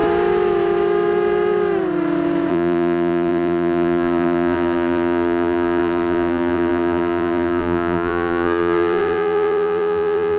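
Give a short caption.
FPV quadcopter's electric motors and propellers whining, heard through the onboard camera, the pitch rising and falling with the throttle.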